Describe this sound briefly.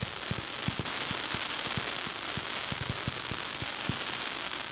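Epic Fireworks' V.I.P., a 67-shot firework cake, firing: rapid launch pops over a continuous hiss.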